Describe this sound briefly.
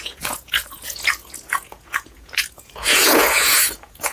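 A person eating rice with mutton and egg curry by hand, close to the microphone: wet chewing and mouth clicks throughout.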